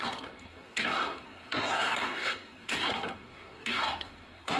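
A spatula stirring thick curry gravy in a metal kadhai, scraping against the pan in about six strokes roughly a second apart.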